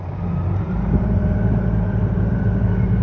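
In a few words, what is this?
crane engine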